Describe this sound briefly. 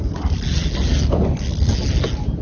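Fishing reel winding in line under the load of a hooked fish, in intermittent spells over a steady low rumble.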